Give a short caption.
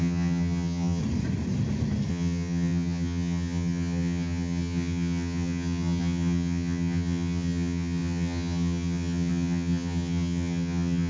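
Loaded freight gondola cars rolling past close by, steel wheels running on the rails with a steady heavy rumble and some clickety-clack.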